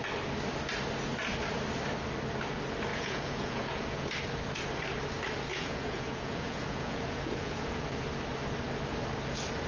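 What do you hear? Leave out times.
Scattered clinks and knocks of a glass blender jar and glassware being handled over a steady hum.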